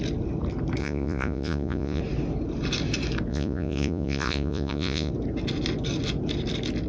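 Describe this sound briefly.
A cat crunching dry kibble, a quick irregular run of faint crackling bites, with a couple of sharper clicks.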